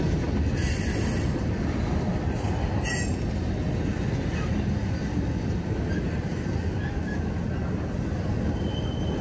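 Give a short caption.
Freight cars of a manifest train rolling past at close range.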